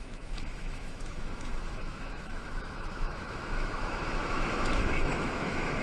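Steady rushing wash of surf and wind on the microphone, swelling about five seconds in.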